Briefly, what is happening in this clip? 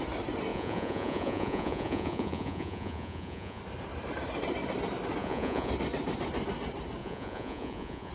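A freight train's cars (tank car, boxcars, covered hoppers) passing at speed: a steady rumble and rattle of steel wheels on rail, with the clickety-clack of wheels over rail joints, swelling and easing as each car goes by.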